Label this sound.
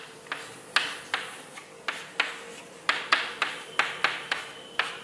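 tapping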